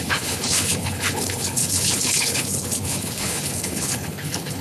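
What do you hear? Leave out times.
Rottweiler panting fast and steadily.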